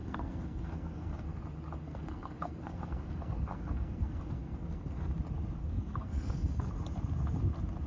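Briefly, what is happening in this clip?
Pickup truck driving in the rain, heard from inside the cab: steady road and engine noise that slowly grows louder, with scattered light ticks of raindrops hitting the windshield.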